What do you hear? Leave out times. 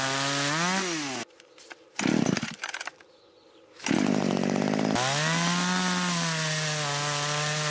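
Parkside PBBPS 700 A1 petrol pruning chainsaw, with a 25.4 cc air-cooled two-stroke engine, cutting through thick timber beams at full throttle. The engine pitch sags as the chain bites into the wood and rises again as it frees, over and over.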